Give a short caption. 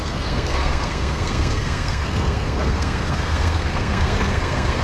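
Wind buffeting the microphone in a steady low rumble, over small waves lapping at the rocky shoreline.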